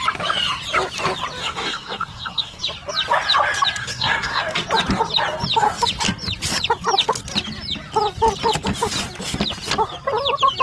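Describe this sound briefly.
Filipino native chickens clucking and calling on and off.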